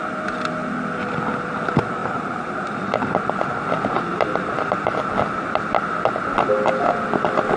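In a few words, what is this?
footsteps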